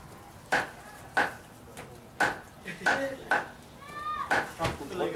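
Meat cleavers chopping through raw pork onto a thick round wooden chopping block, with sharp single chops at irregular intervals. A short voice is heard about three and a half seconds in.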